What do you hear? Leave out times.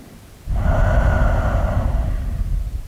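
A man breathing slowly and deeply while holding a balance pose.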